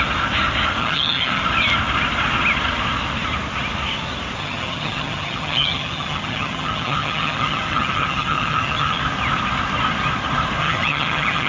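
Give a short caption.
Queensland Rail diesel-electric locomotive hauling a loaded nickel ore train, its engine rumble growing louder as it approaches, over the steady ringing of level crossing bells.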